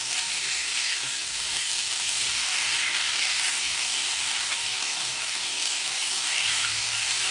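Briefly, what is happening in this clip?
Bata fish pieces sizzling steadily in hot oil in a steel kadhai over a medium flame. A few light clicks come from a metal spatula as the fish is turned over.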